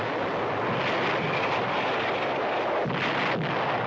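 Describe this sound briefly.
Sustained artillery barrage: a loud, continuous din of explosions with scattered sharp shots.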